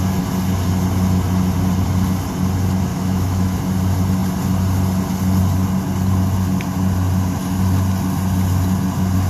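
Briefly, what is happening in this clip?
Rice combine harvester's engine running steadily under load as it cuts rice.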